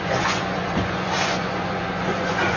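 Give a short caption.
A few faint, scattered knocks and clicks of handling over a steady low hum.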